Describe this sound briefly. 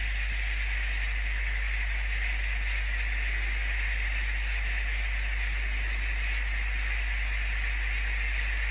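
Steady drone of a boat's engine heard from on board, with a constant low hum beneath it.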